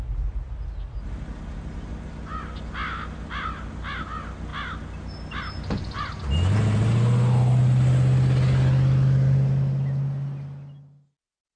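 A run of about seven short, arched bird-like calls. Then, just past halfway, a car's engine comes in suddenly as a loud steady low drone with a rush of air noise, and fades out shortly before the end.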